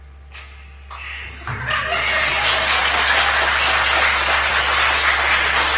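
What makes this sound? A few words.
audience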